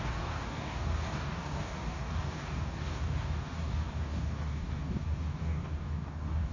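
Ford 5.4-litre V8 gas engine of a box truck idling steadily with a low hum.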